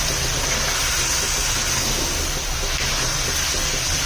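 Chicken, tomatoes and spices frying in oil in a steel pan, a steady sizzling hiss, with a spatula stirring and one light knock against the pan about three seconds in.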